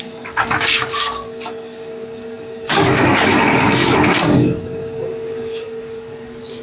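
SX310 book thread-sewing machine running with a steady hum. A few light clicks come about a second in, then a loud noisy mechanical burst lasts about two seconds from around three seconds in.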